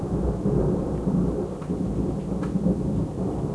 STE-050-quiet rumble thunder
Live recording of a thunderstorm with a long rumble.
recording, rumble, Thunder